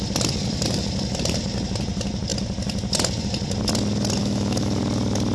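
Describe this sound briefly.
Can-Am Spyder three-wheeler's V-twin engine running at low speed in a close, pulsing drone.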